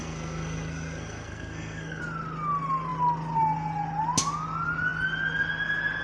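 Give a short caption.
Emergency vehicle siren sounding a slow wail, rising and falling in long sweeps.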